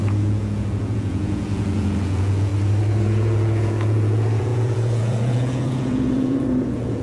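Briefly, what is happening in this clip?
Dodge Challenger V8 engine running at low speed as the car drives past, a deep steady drone with a few slight rises in pitch.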